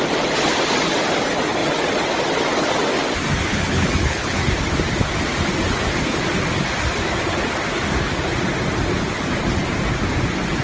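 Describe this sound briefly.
Hurricane wind, driving rain and surf making a steady rushing noise.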